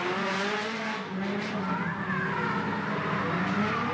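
Drift cars' engines revving on the track, rising and falling in pitch, with tyres squealing.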